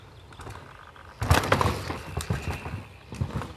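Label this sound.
mountain bike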